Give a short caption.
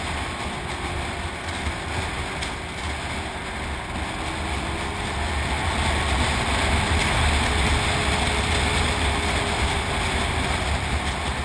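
Snowmobile engine running as the sled travels along the trail.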